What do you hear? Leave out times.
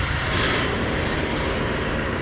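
A small engine drones steadily at an even speed.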